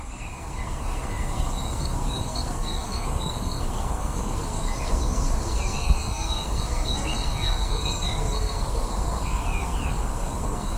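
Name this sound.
birds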